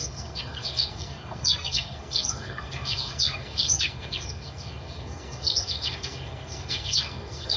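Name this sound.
grebe chick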